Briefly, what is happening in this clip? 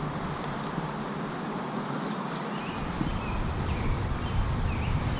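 Pond-side evening ambience.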